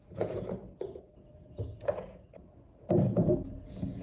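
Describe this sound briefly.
Desk items being set down on a desktop one after another: a series of light knocks and clunks.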